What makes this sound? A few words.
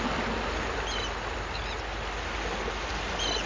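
ocean waves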